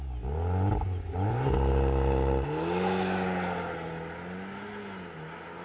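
VW Golf R Mk8's turbocharged four-cylinder through an Akrapovic exhaust, accelerating hard: the revs sweep up several times in quick succession, loudest between one and a half and two and a half seconds in. The pitch drops suddenly about two and a half seconds in, then the engine note holds with slight wavers and fades as the car drives away.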